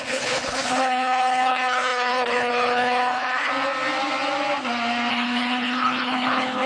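Honda Civic hatchback race car's four-cylinder engine running at high revs as the car drives past through a bend, its pitch stepping a few times.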